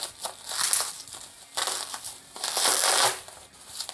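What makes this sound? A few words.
bubble wrap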